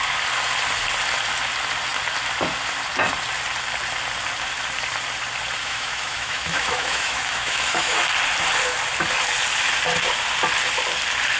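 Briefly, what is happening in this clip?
Onions, garlic and ginger frying in a stainless steel wok, with a spatula clicking and scraping against the pan as it stirs.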